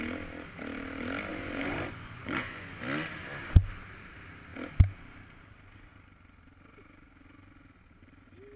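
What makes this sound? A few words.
dirt bike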